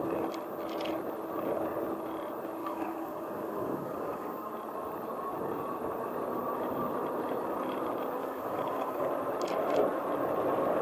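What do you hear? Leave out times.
Steady rolling road noise from a ride along asphalt.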